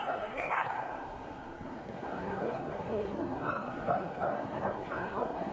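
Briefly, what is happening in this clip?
Dog barking.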